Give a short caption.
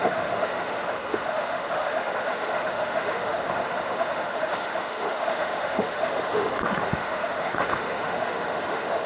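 Underwater ambient noise heard through a camera housing.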